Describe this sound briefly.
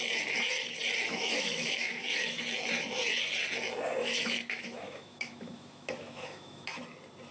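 A metal spoon stirs a foamy lye-and-oil soap mixture in a metal pot, scraping against the pot in rapid strokes.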